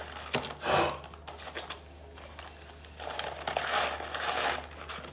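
Paper crinkling and cardboard rustling as McDonald's fries cartons are handled: a paper liner pulled from one carton, then fries tipped from a small carton into a larger one. A short louder rustle comes about half a second in and a longer one from about two and a half seconds in.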